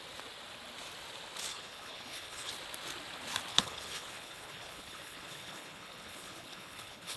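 Small forest brook running over stones, a steady soft rush, with a few footsteps crunching on dry leaves; the loudest is a sharp crack just after three and a half seconds in.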